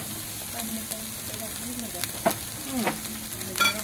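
Jalapeño bison burger patties sizzling on a hot gas grill's grate, with a few light clicks of a metal spatula and tongs.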